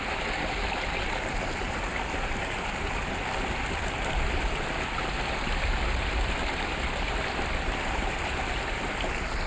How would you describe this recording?
In the farmland, Traffic Sound, Farmland irrigation waterways, The sound of water, Train traveling through